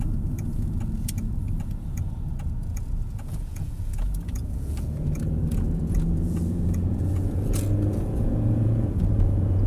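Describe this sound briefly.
Steady road and engine noise inside a moving car's cabin.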